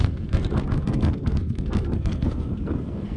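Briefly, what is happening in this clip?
Mountain bike rolling over a dirt singletrack: steady tyre rumble and rattling of the bike, with wind on the microphone.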